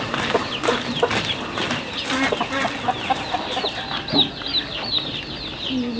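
Farmyard chickens clucking, with a dense run of quick, high, falling chirps through the second half.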